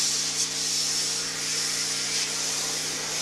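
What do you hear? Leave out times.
High-pressure washer spraying a fence and handrail: a steady hiss of the water jet striking the surface over a constant machine hum.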